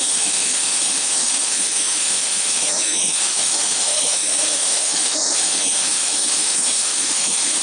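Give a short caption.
The two spindles of an AKM1325-2 double-head CNC router cutting grooves into a wood panel: a steady, loud, hiss-like cutting noise with a faint hum that comes and goes.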